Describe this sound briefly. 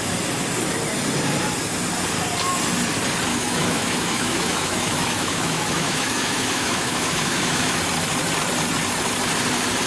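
Heavy-duty post-bed double-needle lockstitch sewing machine running steadily as it stitches thick leather: a constant mechanical whir.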